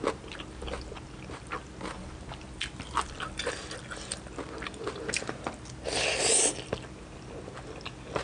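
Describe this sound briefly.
A person chewing and crunching mouthfuls of spicy papaya salad with fermented fish, close to the microphone, with many small wet clicks and smacks.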